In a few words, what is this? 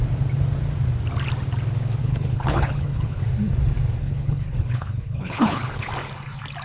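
person wading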